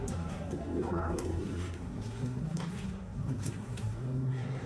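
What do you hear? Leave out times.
Inside a moving aerial tram cabin: a steady low rumble from the ride, with scattered passengers' voices.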